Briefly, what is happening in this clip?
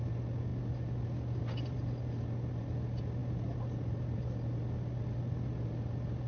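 A steady low hum, like a motor or appliance running, with a few faint ticks and clicks over it.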